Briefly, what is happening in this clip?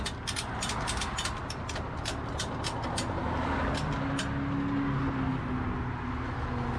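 Truck diesel engine idling steadily, with a rapid run of sharp metallic clicks and scattered clanks from the tow straps, wheel-lift hardware and chains being fastened.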